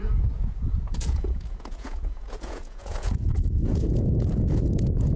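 Footsteps and knocks on a hard floor or porch as people walk out of a house. About halfway through, a loud steady rumble of wind on the microphone sets in as they step outside, and the footsteps go on under it.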